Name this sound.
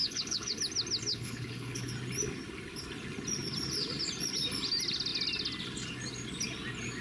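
birds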